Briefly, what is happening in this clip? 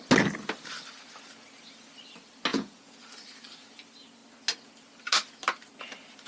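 Scattered clicks and a few heavier knocks of hard plastic parts being handled and unclipped from a compact electric pressure washer, over a faint steady low hum.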